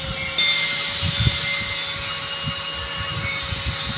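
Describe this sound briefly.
Angle grinder with an abrasive disc grinding a steel file-knife blade.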